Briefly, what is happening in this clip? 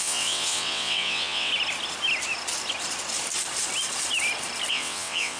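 Outdoor summer ambience: birds chirping in a steady stream of short, quick notes over a constant high insect trill.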